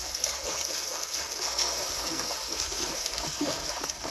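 Shallow river water running over rocks, a steady hiss of flowing water with some light splashing.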